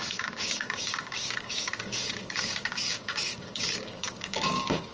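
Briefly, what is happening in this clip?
Rust-Oleum American Accents spray paint cans sprayed in many short, quick puffs, in two long runs of rapid bursts, with a few sharp clicks in between.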